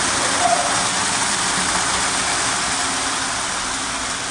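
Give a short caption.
Rohé C45 E2 rollover car wash at work.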